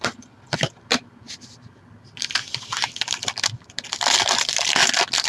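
Foil wrapper of a Panini Prizm basketball jumbo card pack being torn open by hand. A few light taps come first, then from about two and a half seconds in the foil crinkles, and the loudest ripping and crackling comes near the end.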